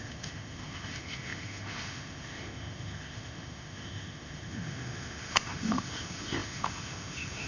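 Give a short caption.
Outdoor ambience of birds calling, with two quick runs of short falling chirps over a steady hiss.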